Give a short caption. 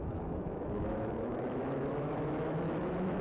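An 81-717.5 'Nomernoy' metro train pulling away from the platform. Its traction motors whine, rising in pitch and growing louder as it accelerates.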